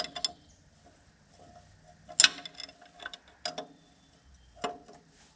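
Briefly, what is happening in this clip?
An 18 mm wrench working the blade-tracking adjustment bolt on a Woodland Mills HM126 sawmill's band-wheel housing: irregular sharp metallic clicks and clinks with brief ringing, in two bunches, as the bolt is snugged up.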